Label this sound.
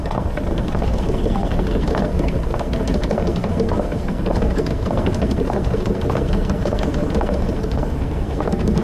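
footsteps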